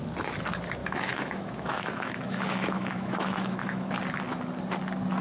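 Footsteps crunching on gravel, with small irregular clicks of camera handling, over a faint steady low hum.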